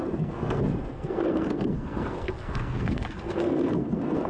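Racing rowing eight under way: the sounds of the stroke come back about every two seconds, with oars working in their gates and blades in the water, over wind on the microphone and water rushing past the hull.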